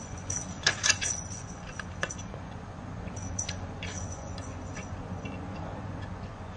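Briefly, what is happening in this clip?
A few light jingling clinks.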